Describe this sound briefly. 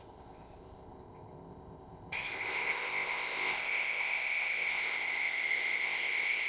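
Angle grinder working steel.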